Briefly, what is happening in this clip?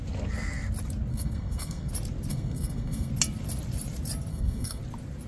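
Bangles clinking with scattered small clicks as goat liver is sliced into small pieces on an upright fixed kitchen blade (aruvamanai), over a steady low rumble.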